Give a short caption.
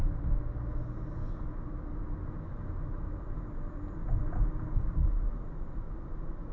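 Road and engine noise inside a moving car's cabin.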